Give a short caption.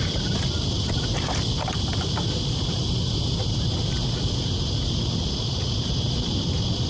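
Steady, high-pitched insect trilling throughout.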